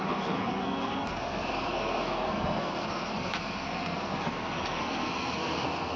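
BharatBenz truck's diesel engine idling steadily, heard from inside the cab, with a faint click about three and a half seconds in.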